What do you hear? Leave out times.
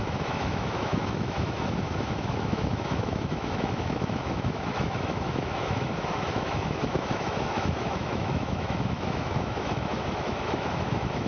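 Steady wind rush buffeting the microphone at an open carriage window of a moving train, over the train's running noise. The train is hauled by Class 52 'Western' diesel-hydraulic locomotive D1015 Western Champion, which has twin Maybach diesel engines.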